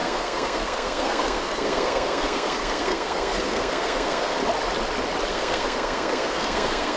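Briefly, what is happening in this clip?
Shallow, rocky creek running steadily over stones in a riffle, a continuous rushing and gurgling of water.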